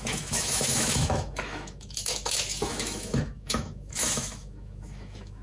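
Coax cable being lifted and laid along a tape measure on a wooden worktop: irregular rustles, taps and light knocks of the cable on the wood, dying away about four and a half seconds in.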